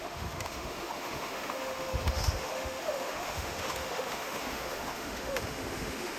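Steady rush of running water, with low gusts of wind buffeting the microphone now and then.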